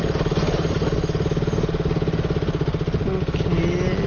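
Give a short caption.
KTM Duke 200's single-cylinder four-stroke engine running steadily with an even, fast pulse.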